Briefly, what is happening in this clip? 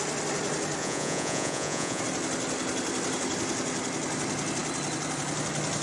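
Multi-head Barudan industrial embroidery machine stitching at speed: a steady, dense mechanical chatter of many needle heads working at once over a low hum.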